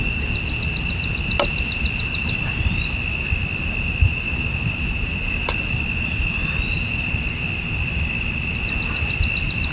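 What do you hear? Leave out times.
Insects chirping steadily.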